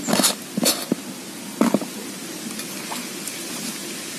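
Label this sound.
bird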